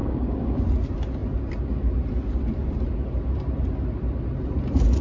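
Steady low rumble of a truck's cab, engine and road noise, with a few faint clicks and a brief hiss near the end.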